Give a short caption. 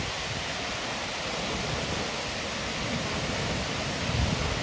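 Seljalandsfoss waterfall's steady rush of falling water plunging into its pool, a full, even roar of water noise.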